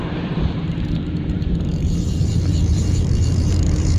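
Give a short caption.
Wind rumbling on the microphone and surf washing in as a spinning reel is cranked against a hooked fish.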